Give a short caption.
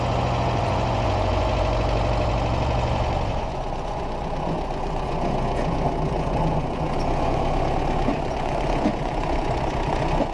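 Ursus 914 tractor's diesel engine running steadily.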